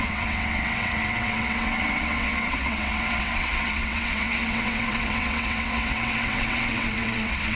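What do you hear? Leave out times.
Seven-style race car engine heard on board at racing speed, revving up through the gears with several quick upshifts.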